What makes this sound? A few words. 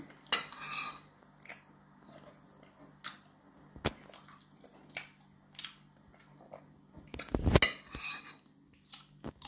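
spoon and plate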